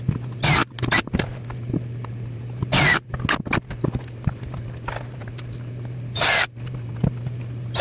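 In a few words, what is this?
cordless drill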